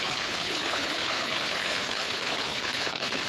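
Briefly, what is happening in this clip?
Steady rain pattering on a clear plastic umbrella overhead, with many individual drops ticking sharply close by over an even hiss of rainfall.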